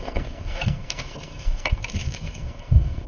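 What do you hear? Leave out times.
A trading card being handled and slid into a clear plastic card holder. Irregular scraping, clicking and low thumps come from the card, the plastic and the fingers.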